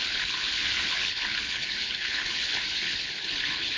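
Browned sliced onions sizzling in hot ghee in a wok, stirred with a wooden spatula: a steady frying crackle.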